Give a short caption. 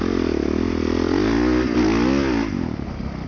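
Dirt bike engine being ridden hard, its pitch rising and falling over and over as the throttle opens and closes, with a few sharp knocks from the bike over bumps.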